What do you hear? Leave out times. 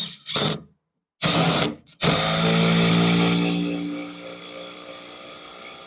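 DeWalt DCF850 brushless 20V impact driver driving long screws into hard wood.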